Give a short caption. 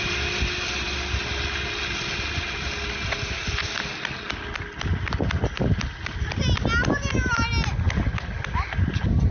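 Wind rushing over a phone microphone outdoors.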